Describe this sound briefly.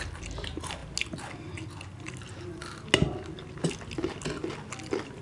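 Eating sounds of several people at a table: chewing and biting roast chicken and sel roti.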